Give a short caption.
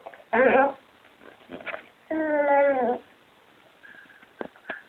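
An eight-month-old baby fussing in three drawn-out, whining calls.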